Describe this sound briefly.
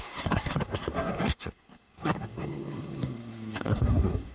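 Close knocks and rubbing, like a phone being handled.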